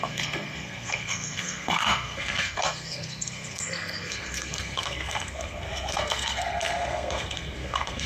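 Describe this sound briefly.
Handling noise from an old step-up transformer and its wires being moved by hand.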